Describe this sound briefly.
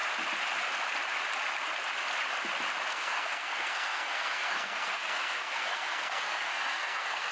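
Hundreds of milkfish thrashing at the surface inside a closing seine net, making a dense, steady splashing.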